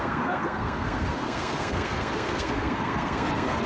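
Small bay waves washing against the shore, with wind buffeting the microphone in gusts.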